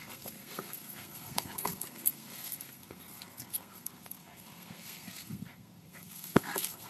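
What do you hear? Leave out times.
A dog panting as it plays with a basketball, with scattered taps, knocks and rustles throughout.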